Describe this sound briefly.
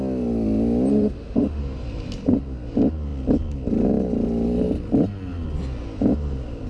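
KTM 150SX two-stroke single-cylinder engine revving up and falling back over and over as the bike is ridden and shifted through the gears, with many short thumps over it.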